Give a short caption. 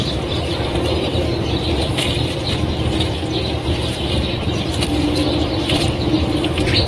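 Three-day-old kittens making faint, high squeaks while they nurse.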